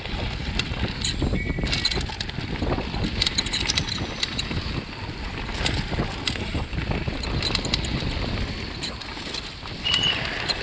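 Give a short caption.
Scott downhill mountain bike at speed on a dry dirt trail, heard from a chest-mounted GoPro: a continuous rumble of tyres on dirt and wind on the microphone, with frequent knocks and rattles from the bike as it hits bumps.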